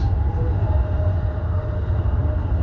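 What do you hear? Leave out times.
Electric commuter train running on its rails, heard from inside the train.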